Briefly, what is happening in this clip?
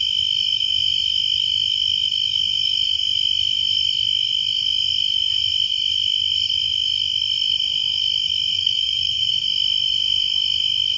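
Steady insect chorus, crickets trilling without a break.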